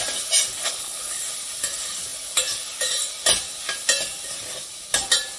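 Chopped vegetables sizzling in a stainless steel pressure cooker while a spatula stirs them. The spatula scrapes and knocks against the pot's metal base and sides, giving several sharp knocks over the steady sizzle.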